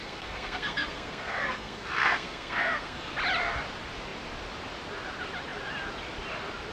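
Birds calling faintly: a series of short, downward-sweeping calls, bunched in the first half and sparser later, over a soft steady hiss.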